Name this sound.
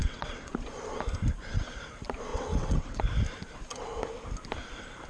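breathing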